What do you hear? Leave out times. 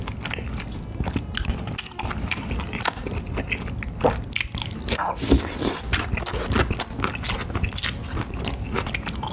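Close-miked eating of tteokbokki: chewing and mouth noises as chewy rice cakes, sausages and egg in thick spicy sauce are eaten, with light clicks of a wooden spoon and chopsticks against the plate.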